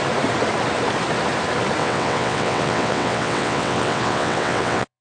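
A small stream spilling over rocks in a low cascade: a steady rush of water that cuts off suddenly about five seconds in.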